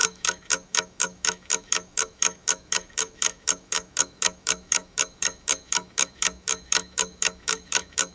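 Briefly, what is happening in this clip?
Clock ticking steadily.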